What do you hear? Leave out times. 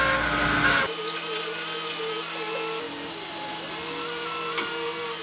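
Heavy diesel construction equipment running, loud and steady.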